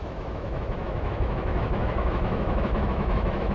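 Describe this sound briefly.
Steam locomotive working hard with its train up a steep gradient. The sound builds as it draws nearer, stays loud.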